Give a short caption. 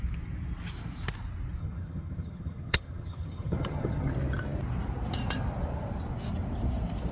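Hand-held butane torch hissing as its flame is held to a twine tinder bundle under small pieces of wood.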